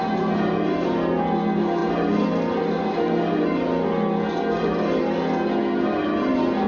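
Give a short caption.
Church bells being change-rung by a band of ringers on ropes: a continuous stream of overlapping bell strikes falling in repeated rows, with no pause.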